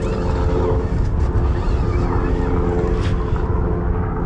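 Steady engine drone, a hum of several even tones over a low rumble, with wind buffeting the microphone.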